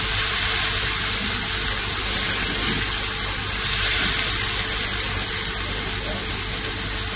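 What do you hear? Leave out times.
Ground spice paste and water cooking in a wok: a steady sizzling hiss that slowly grows quieter.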